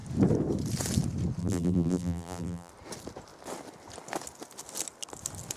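Footsteps crunching over loose shale scree, the flat rock flakes clinking underfoot. The steps are heavier for the first three seconds, then give way to lighter, scattered clicks of shifting shale.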